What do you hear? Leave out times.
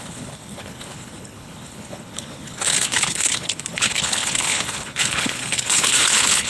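Plastic food packets crinkling as they are handled, in several bursts.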